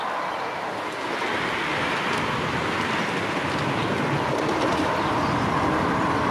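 Bicycle riding noise: tyres rolling over a paved cycle path with wind on the microphone, growing louder about one and a half seconds in. There are a few clicks about four and a half seconds in, and a steady low hum comes in after that.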